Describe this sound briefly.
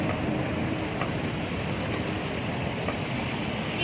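Steady road traffic: the engines of cars, jeepneys, motorcycles and buses running in slow, crawling traffic.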